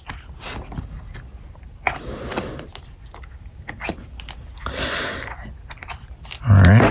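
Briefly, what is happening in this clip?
Small cast cement blocks being worked loose from a flexible mold and set down: scattered light clicks and taps, with soft scraping and crumbling where leftover material is rubbed off.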